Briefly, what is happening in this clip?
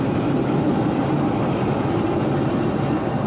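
A train running past on the rails with steady wheel and rail noise that swells and eases.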